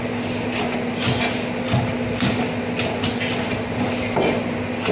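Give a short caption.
Chef's knife chopping spring onion stalks on a plastic cutting board.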